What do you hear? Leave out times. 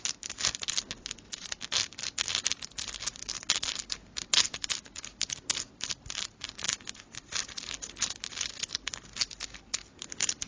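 Long acrylic nails picking and parting through hair at the scalp, close to the microphone: a dense, continuous run of fine crackling and scratching. Two takes of it are layered together.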